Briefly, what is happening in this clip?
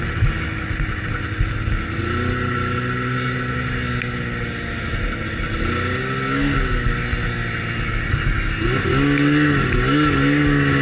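Snowmobile engine running under the rider, its note rising and falling as the throttle is opened and eased off.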